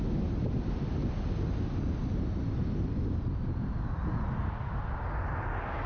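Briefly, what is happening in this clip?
Steady road and wind noise from a car being driven: a low rumble with wind buffeting the microphone.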